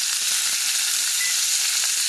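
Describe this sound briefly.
Chicken breast pieces frying in oil in a cast-iron skillet: a steady, high sizzle, with a few faint clicks as metal tongs turn the pieces.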